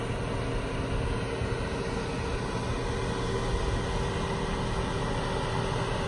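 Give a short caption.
Ford Explorer's engine idling as the SUV creeps slowly along at walking pace: a steady, even hum.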